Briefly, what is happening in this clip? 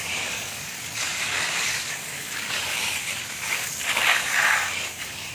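Garden hose spraying water onto leafy potted plants.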